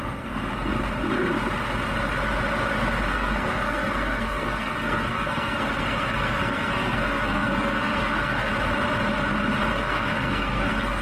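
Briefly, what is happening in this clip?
Steady rush of air over a hang glider in flight, picked up as wind noise on a camera mounted on the glider's frame.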